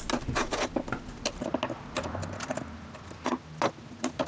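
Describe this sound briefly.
Hand wood chisel paring and prying out the waste along a saw cut in a maple frame: irregular sharp clicks, snaps and short scrapes of steel on hardwood, with small chips breaking away.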